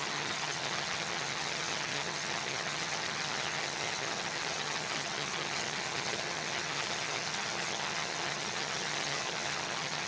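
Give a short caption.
Heavy rain falling steadily, with water streaming and dripping off a roof edge. The sound is a loud, even hiss with no breaks.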